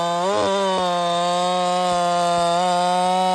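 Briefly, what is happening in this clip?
Echo chainsaw with a .325-pitch chain cutting through a log at full throttle, its engine note steady under load.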